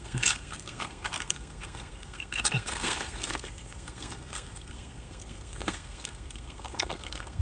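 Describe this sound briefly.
Hands groping in wet mud inside a hole, giving scattered soft squelches and crackles at irregular intervals.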